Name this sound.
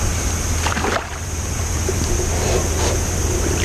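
fish splash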